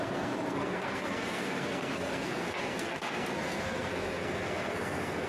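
A few sharp metal clicks and knocks from Cummins NT855 pistons and connecting rods being handled, two about half a second in and two around two and a half seconds in, over a steady workshop hum.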